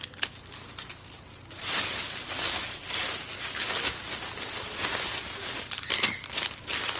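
Plastic packaging crinkling and rustling as items are rummaged through and handled, starting about two seconds in after a few light clicks.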